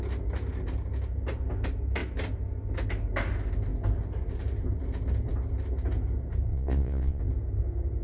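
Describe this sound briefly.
Passenger elevator car travelling in its shaft: a steady low rumble with scattered clicks and knocks.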